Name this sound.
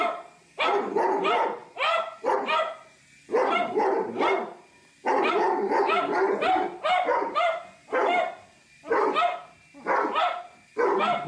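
dog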